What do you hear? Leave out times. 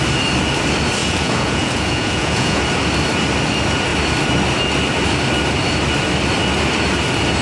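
Steady, loud factory machinery noise from a Castaldini corrugated-box stacking line and its powered roller conveyors running continuously, with a constant high whine over a fast, even low rumble.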